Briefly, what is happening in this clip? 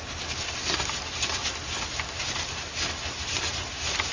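Football trading cards being flipped through by hand, a steady run of soft flicks and slides of card stock over a low steady hum.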